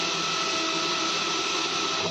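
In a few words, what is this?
electric drill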